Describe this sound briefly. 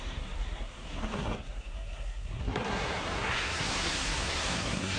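Loud wind rush and a steady engine drone through the open door of a skydiving plane in flight.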